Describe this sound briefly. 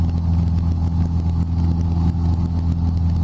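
Cessna 172's piston engine and propeller running steadily at climb power just after takeoff, a deep, even drone heard from inside the cockpit.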